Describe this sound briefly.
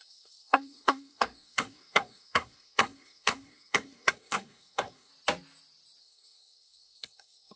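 Steady drone of insects throughout.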